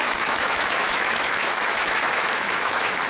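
A large audience applauding steadily, a dense patter of many hands clapping.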